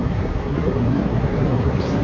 Koto island, Taitung County - sound of the waves
In the beach, Sound of the waves
Zoom H2n MS +XY
Taitung County, Taiwan, 30 October